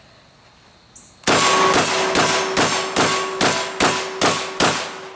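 Rapid fire from a Mossberg 930 JM Pro 12-gauge semi-automatic shotgun: nine shots about two a second, starting about a second in. A steel target rings from the hits and keeps ringing after the last shot.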